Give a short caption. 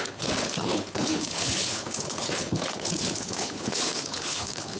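A large cardboard box being opened by hand: its flaps are pulled back and the cardboard and packing inside rustle and crinkle in irregular bursts, with scattered knocks.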